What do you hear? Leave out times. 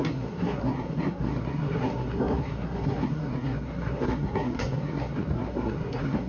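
Electrolux 9 kg tumble dryer running on its denim programme: a steady motor hum with the drum turning the load, and occasional sharp clicks.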